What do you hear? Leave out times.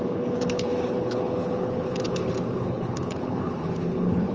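Scattered small plastic clicks of LEGO Technic axles and connectors being handled and fitted together, over a steady low hum.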